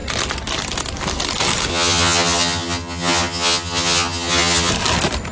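Clear plastic bag crinkling and rustling as hands unwrap a toy part from it, an irregular run of crackles.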